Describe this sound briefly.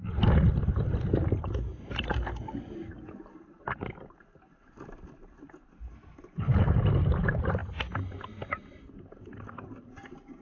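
A scuba diver breathing through a regulator underwater.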